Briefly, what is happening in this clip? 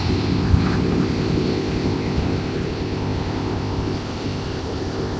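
Ocean surf breaking and washing up a sandy beach, with wind buffeting the microphone.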